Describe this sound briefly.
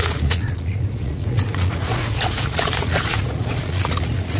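Wet charcoal and sand chunks crushed between hands in a tub of water: gritty crunching and crackling, with wet pieces splattering back into the water, over a steady low hum.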